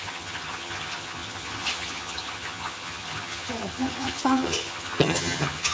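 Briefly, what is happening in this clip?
Chicken wings deep-frying in hot oil in a pot: a steady crackling sizzle with scattered small pops, as wooden chopsticks turn the wings.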